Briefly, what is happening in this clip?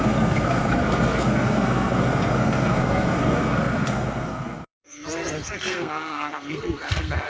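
A vehicle engine idles steadily, a deep rumble under a faint high hum.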